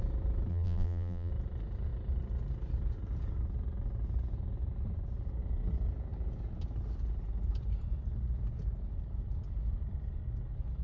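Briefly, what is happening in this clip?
A motor vehicle's engine running with heavy low road rumble while driving.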